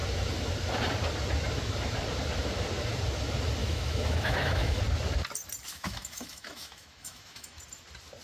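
Wind buffeting the microphone with a steady low rumble, with a dog panting; it stops abruptly about five seconds in, leaving only faint rustles and clicks.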